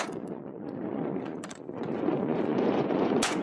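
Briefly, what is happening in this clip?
Semi-automatic .22 pistol firing Gemtech subsonic .22LR rounds in quick strings of sharp shots.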